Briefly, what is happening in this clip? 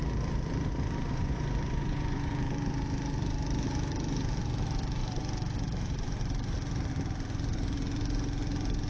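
Motor vehicle engine running while driving.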